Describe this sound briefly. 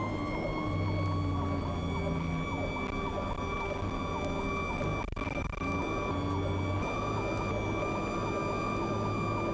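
Fire apparatus siren wailing, heard from inside the cab over the truck's engine drone.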